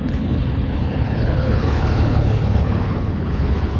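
Steady low rumble of a vehicle's engine and road noise while it is driving.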